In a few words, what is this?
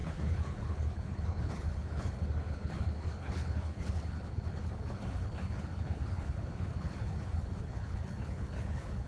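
freight train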